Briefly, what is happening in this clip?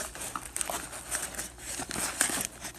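Rustling and scraping of a black nylon tactical bag being handled, with irregular small clicks and knocks among its straps and buckles.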